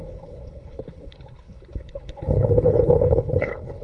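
Muffled underwater sound heard through a camera's waterproof housing: a low rushing surge swells about two and a half seconds in and lasts about a second, with faint clicks and ticks in the quieter stretch before it.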